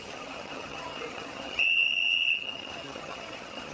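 One short, loud blast of a railway worker's hand whistle, a single steady high note lasting under a second, about two seconds in. It is a departure signal at the station platform.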